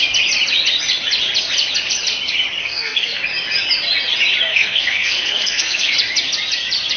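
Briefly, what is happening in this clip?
Cucak hijau (green leafbirds) singing: an unbroken stream of rapid, overlapping chirps and trilled notes.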